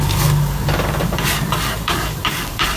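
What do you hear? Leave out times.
Palette knife spreading stiff oil and cold wax paint onto paper: faint scraping with scattered light ticks as the blade touches down and lifts.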